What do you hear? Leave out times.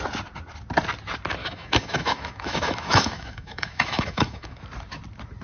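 Paperboard flaps of a Magic: The Gathering commander deck box rustling and scraping as the box is handled and opened.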